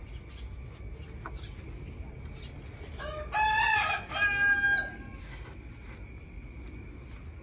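A rooster crows once about three and a half seconds in: one loud, drawn-out call of about a second in two parts, dropping in pitch at the end.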